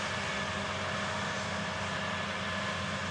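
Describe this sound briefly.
Heavy harvest machinery running steadily: a combine harvester and a tractor hauling a grain trailer, a loud, even diesel drone mixed with threshing noise that fades slowly.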